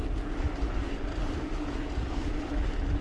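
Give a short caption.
Wind rushing over the microphone of a mountain biker's chest-mounted camera while riding.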